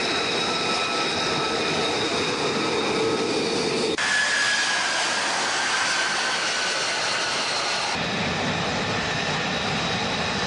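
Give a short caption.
F-35 Lightning II jet engine running, a steady loud rush with high-pitched turbine whine.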